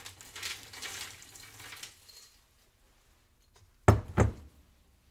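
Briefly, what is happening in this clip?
Household kitchen work.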